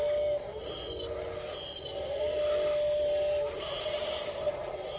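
Electric gear motors of a Huina RC wheel loader whining as the bucket and arms are worked. The whine is held for a second or so, then drops away and comes back, in stop-start spurts.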